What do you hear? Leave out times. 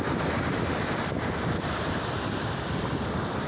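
Sea waves breaking and washing up a sandy beach, a continuous rush of surf, with wind buffeting the microphone.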